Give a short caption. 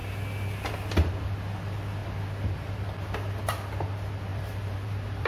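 Scattered clicks and knocks of a desktop computer power supply (SMPS) being handled on a bench and its cable connectors pushed in, over a steady low hum.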